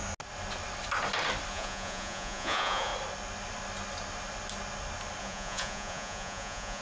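Hand tools and metal parts clinking at the front of the engine: two sharp knocks about one and a half seconds in, a short scrape a second later, then a few light ticks.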